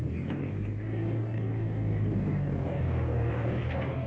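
Vintage farm tractor's engine running with a steady low drone, shifting slightly in pitch as it drives past.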